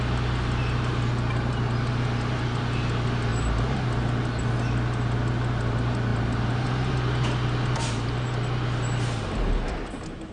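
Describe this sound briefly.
Semi truck's diesel engine running steadily, heard from inside the cab.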